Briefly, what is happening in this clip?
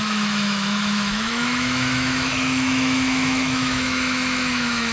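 Dremel rotary tool with a small soft-bristle wire brush running, brushing light rust off a steel knife blade and hand guard.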